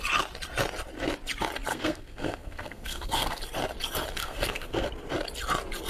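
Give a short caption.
Close-miked crunching and chewing of big mouthfuls of shaved ice: a dense, unbroken run of crisp crackles, with a spoon scraping through the ice in the bowl.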